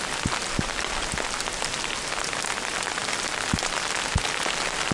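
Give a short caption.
Rain mixed with wet snow falling at night: a steady hiss with many scattered sharp ticks of individual drops landing close by.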